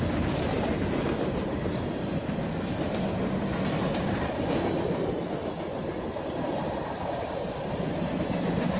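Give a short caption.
Freight train of covered hopper cars rolling steadily past, with the loud, continuous rumble and clatter of steel wheels over the rails.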